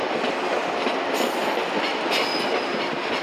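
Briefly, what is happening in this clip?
A 115-series electric train running over the rails, its wheels clicking over the rail joints in quick runs as it passes and pulls away.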